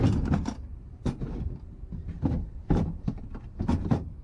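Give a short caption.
Hard plastic tool cases being handled and shifted against each other: an irregular run of clunks, knocks and scrapes.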